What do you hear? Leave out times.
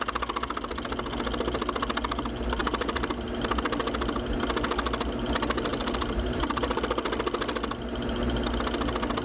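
Small lathe running steadily, its electric motor humming as it spins a wooden workpiece.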